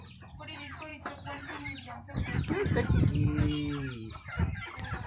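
Native Indian chickens clucking repeatedly, with a louder stretch of low rustling and thumps in the middle as a bird is handled.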